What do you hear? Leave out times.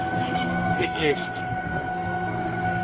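Ride noise from an open rickshaw-type vehicle: a low rumble under a steady high-pitched whine.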